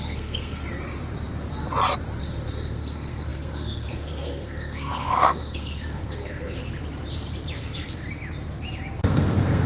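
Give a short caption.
Small birds singing in quick repeated chirps.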